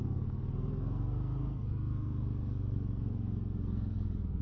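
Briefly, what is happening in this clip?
V-twin cruiser motorcycle engine under way. Its pitch rises several times as it pulls through the gears and falls as the bike slows.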